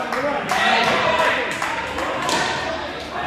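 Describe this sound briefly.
Indoor cricket ball in play in an echoing netted hall.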